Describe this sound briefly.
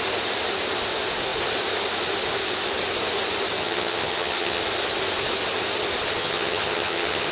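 Flint Creek's whitewater rushing through a narrow rock gorge: a steady, even hiss of fast water.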